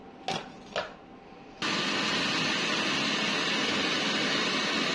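Two sharp clicks, then just under two seconds in an electric grinder switches on and runs steadily at full speed, grinding a wet chutney of green chilli, coriander, garlic, mint, tamarind paste and cumin.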